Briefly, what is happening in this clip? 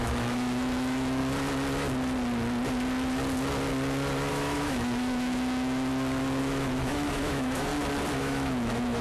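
Rally car engine heard from inside the cabin, held at high revs under hard acceleration.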